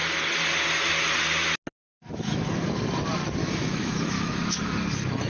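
A steady hum for about two seconds, cut off by a brief silence, then a motorcycle engine running as it rides along the road, louder and rough.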